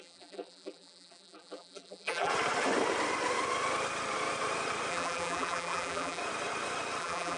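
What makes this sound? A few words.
rotary engine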